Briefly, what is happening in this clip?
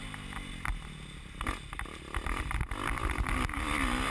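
Motocross dirt bike engine ridden hard around a dirt track, its pitch rising and falling again and again as the rider opens and closes the throttle and changes gear.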